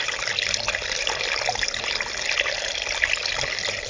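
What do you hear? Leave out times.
Shallow mountain stream running over a small rock step: a steady splashing trickle, bright, with little deep rumble.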